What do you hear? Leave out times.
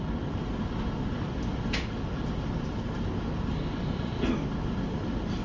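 KiHa 52 diesel railcar pulling away from a station, heard from inside the passenger cabin.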